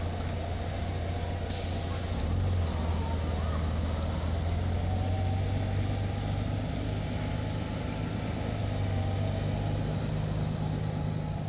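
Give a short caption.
Honda Gold Wing's flat-six engine running steadily at low speed as the touring motorcycle rolls slowly over a dirt surface.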